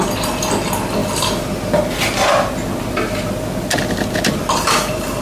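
Apple cider poured from a plastic jug into a glass, then a few sharp knocks and glass clinks about three and a half to four and a half seconds in as the jug is set down on the granite counter and a bottle is picked up.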